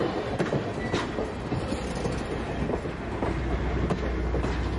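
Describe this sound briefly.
Passenger train cars rolling past close by: wheels clicking over rail joints with a low rumble that builds.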